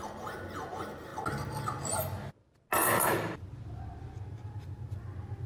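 Steel scissor blade drawn back and forth across a wet whetstone, a rasping stroke about twice a second for the first two and a half seconds. It cuts off, and about three seconds in there is a loud, brief noise, followed by faint handling over a low hum.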